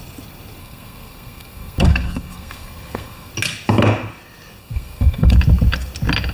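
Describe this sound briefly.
Irregular metal clicks, scrapes and knocks as a tool works at a snap ring on the axle shaft of an MTD lawn tractor transaxle, with a few heavier thuds as the metal housing is handled on the wooden blocks.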